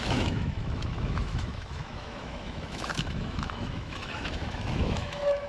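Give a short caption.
Electric mountain bike rolling down a dirt singletrack: wind buffeting the microphone, tyres crunching over dirt, dry grass and brush brushing past, and scattered knocks and rattles from the bike.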